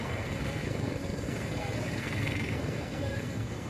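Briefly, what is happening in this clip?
Road traffic noise on a flooded street, with vehicle horns honking now and then.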